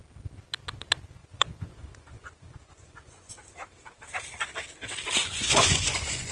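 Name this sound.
twigs snapping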